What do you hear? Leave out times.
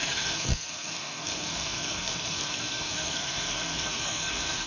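Hardinge CNC lathe running its cycle to turn a tenon on an air-rifle barrel.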